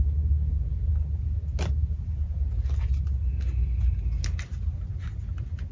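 Low steady hum with scattered light clicks and taps, several close together in the second half.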